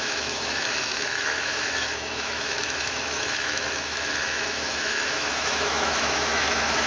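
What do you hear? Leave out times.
A power tool running steadily on wood.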